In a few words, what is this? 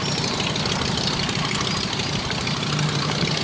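aircraft engine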